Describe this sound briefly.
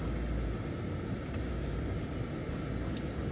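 A road vehicle driving: a steady hum of engine and road noise with a low rumble.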